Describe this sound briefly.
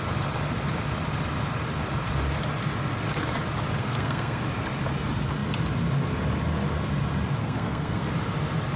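Steady low mechanical hum of city rooftop machinery and traffic.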